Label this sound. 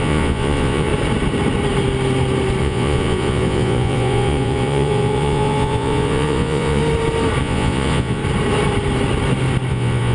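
motorcycle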